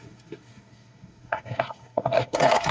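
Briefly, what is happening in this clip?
Hands opening a hockey card box and taking out its cards: irregular rustling, scraping and light knocks of cardboard, packaging and cards being handled, in bunches broken by short pauses.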